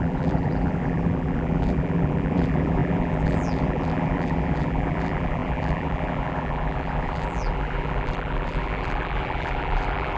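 Jet engines of a large four-engine cargo plane on final approach for landing, a steady loud rush with a whine that starts to rise near the end as the plane comes close.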